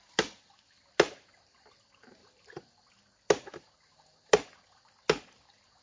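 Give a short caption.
Machete striking and splitting a green bamboo pole.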